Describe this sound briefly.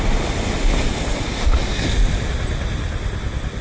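Wind buffeting the microphone outdoors.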